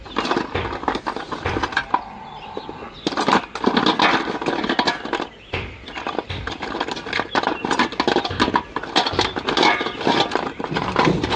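Plastic PVC pipe fittings clattering as hands rummage through a basket of them: a dense run of light knocks and rattles.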